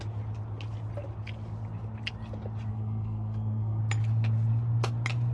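Quad (ATV) engine running steadily, growing louder and rising slightly in pitch near the end as it comes closer. Scattered sharp clicks over it.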